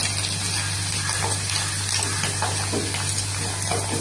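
Paneer 65 pieces deep-frying in hot oil in a steel kadai: a steady sizzle with scattered small pops. A slotted steel spoon clicks lightly against the pan a few times as the fried-through pieces are lifted out.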